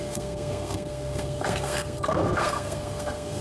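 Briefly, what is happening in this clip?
Soft yeast dough being kneaded by hand in a plastic bowl: a few scattered soft thumps and knocks as the dough is pressed and the bowl shifts.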